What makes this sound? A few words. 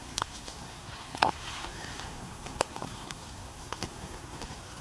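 footsteps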